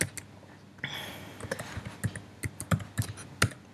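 Computer keyboard keys clicking in an irregular run as a word is typed.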